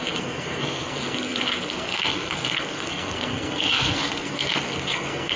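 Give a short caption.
Spoon stirring a thick, sticky, crumbly mixture of cooked pumpkin, jaggery, semolina, flour and crushed peanuts in a stainless steel bowl: irregular squelching and scraping, with short scrapes of the spoon against the bowl.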